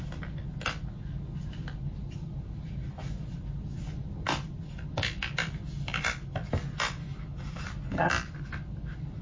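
A two-piece snap-on plastic iPhone case is handled and snapped together around a phone: scattered sharp clicks and taps of plastic on plastic, the loudest near the end, over a low steady hum.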